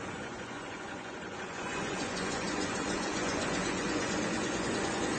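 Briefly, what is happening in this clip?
Bus engine running as the bus moves slowly through heavy city traffic, heard from inside the cab.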